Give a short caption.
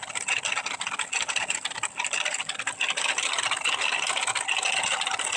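3D-printed plastic tank track running on its sprockets, driven directly by a pancake brushless motor: a rapid, continuous clatter of plastic links clicking, with a faint steady hum beneath.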